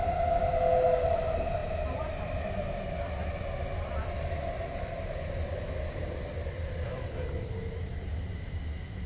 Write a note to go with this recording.
inside the MRT train, Sony PCM D50 + Soundman OKM II